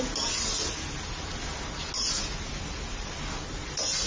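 A spatula stirring chal kumra (ash gourd) greens in a metal wok, with three short scrapes about two seconds apart. A low steady hiss runs underneath.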